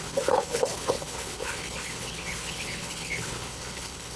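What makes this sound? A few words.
dog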